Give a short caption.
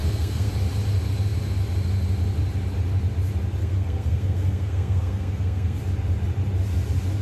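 Diesel engine of a train standing at the platform, idling with a steady low drone.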